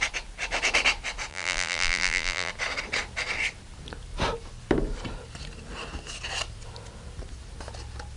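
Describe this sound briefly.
Rough-grit sandpaper wrapped on a wooden dowel, scraping back and forth in quick strokes inside a plastic nose cone to widen its opening for a tube coupler.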